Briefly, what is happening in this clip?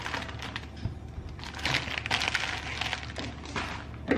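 Kitchen tap running into a sink.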